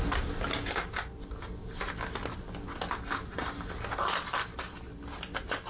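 A small cardboard box handled and slid open by hand: scattered light scrapes, rustles and taps of paperboard.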